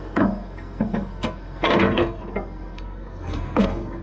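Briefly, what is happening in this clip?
Excavator engine running steadily while its toothed bucket digs and prys into a pine log, with repeated sharp cracking and splintering as chunks of wood tear away around a chain that is embedded in the trunk.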